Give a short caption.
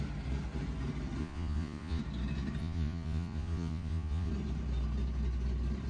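Sports car engines as cars pull in at low speed. An engine runs steadily.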